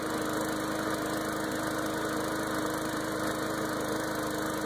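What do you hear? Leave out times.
MTD push mower's Briggs & Stratton single-cylinder four-stroke engine catches on the first pull of the starter cord. It rises quickly to speed, runs steadily and loudly.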